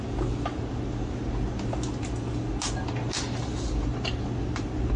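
A handful of sharp, isolated clicks and crinkles from a bag of cornmeal being handled and tipped into a small metal measuring cup, over a low steady hum.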